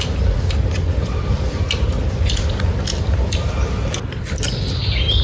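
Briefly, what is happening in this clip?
Eating at the table: scattered light clicks of chopsticks and spoons against bowls, with chewing, over a low steady background hum.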